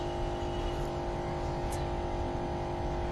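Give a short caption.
Steady electrical hum, several fixed tones held unchanged, with a few faint ticks from a marker writing on a whiteboard.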